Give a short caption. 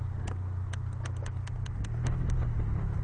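Car engine running steadily at low speed, a low drone.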